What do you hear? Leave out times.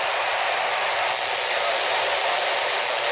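Yaesu FT-60 handheld transceiver's speaker giving a loud, steady FM hiss: open-squelch static on the AO-85 satellite downlink, with no clear voice in it.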